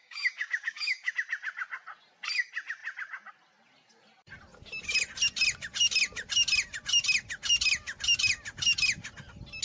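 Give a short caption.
Grey francolin (teetar) calling.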